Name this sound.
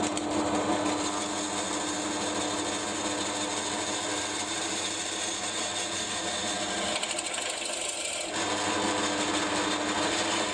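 drill press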